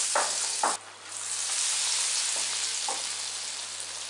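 Batter-coated potato slices (aloo pakora) sizzling as they deep-fry in hot oil in a steel kadai, with two sharp pops about half a second in. The sizzle drops away briefly, then comes back steady.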